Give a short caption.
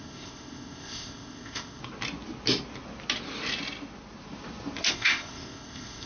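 Plastic building-brick pieces clicking and snapping together as they are fitted by hand.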